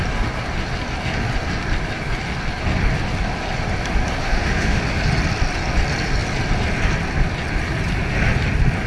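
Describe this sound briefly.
Wind rushing over the microphone and the steady road hum of a cyclocross bicycle's tyres rolling on asphalt while riding.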